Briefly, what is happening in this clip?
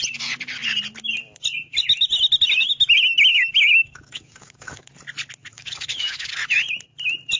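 Silver-eared mesia singing.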